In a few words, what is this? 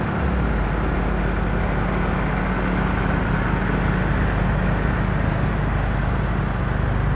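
road traffic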